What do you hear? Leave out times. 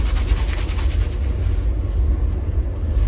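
Fingers vigorously scrubbing a thickly lathered scalp during a seated salon shampoo: a continuous wet, crackling rub of shampoo foam and hair, unbroken throughout, over a steady low rumble.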